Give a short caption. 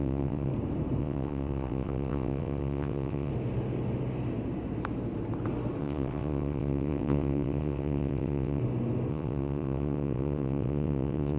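Car engine and tyre noise heard from inside a moving car on a steady drive: a low engine hum that shifts a little in pitch now and then, over a steady rush of road noise, with a few faint clicks.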